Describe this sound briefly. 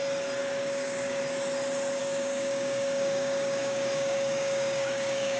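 Vacuum cleaner running steadily, a rush of air with a steady whine, its hose nozzle sucking at a girl's long hair.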